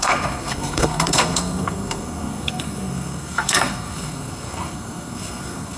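A few sharp metal clicks and clinks from a hand wrench working bolts loose, with the loudest coming nearly three and a half seconds in.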